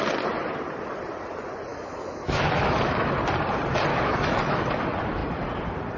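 Blasts from demolition charges and fireworks on a high-rise building. A heavy boom at the start fades over about a second, then about two and a half seconds in comes a second boom, followed by several sharp cracks that die away.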